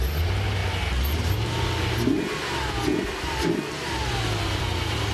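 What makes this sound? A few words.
car engine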